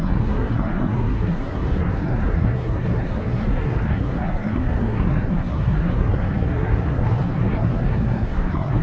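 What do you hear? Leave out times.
Steady wind rush and road noise on a motorcycle-mounted camera while riding at speed, a low even rumble that holds level throughout with no distinct engine note standing out.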